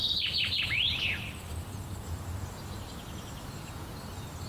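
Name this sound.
songbird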